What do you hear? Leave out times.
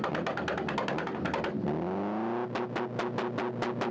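Proton Satria hatchback's engine revved again and again through a loud exhaust, its pitch rising and falling with each blip.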